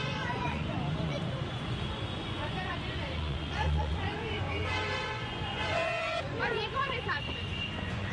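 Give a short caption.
Voices talking.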